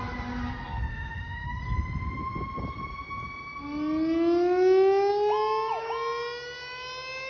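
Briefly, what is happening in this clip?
Fire engine sirens.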